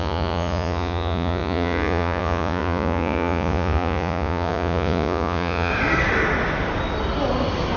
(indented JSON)
{
  "title": "Theater, Dnipro, Ukraine - Theater - Indoors [Dnipro]",
  "date": "2017-05-26 16:05:00",
  "latitude": "48.46",
  "longitude": "35.07",
  "altitude": "103",
  "timezone": "Europe/Kiev"
}